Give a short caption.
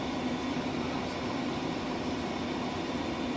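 Boeing 737 flight-deck noise in flight.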